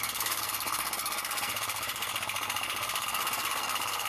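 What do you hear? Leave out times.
Enjomor flame-licker vacuum engine running steadily and fast on a methylated-spirit burner flame, a continuous rapid mechanical clatter.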